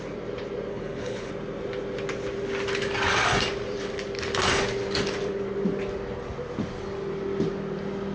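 A steady low hum, like a small motor running, with two brief swishing rustles about three and four and a half seconds in.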